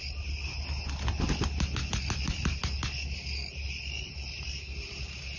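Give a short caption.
Insect chorus.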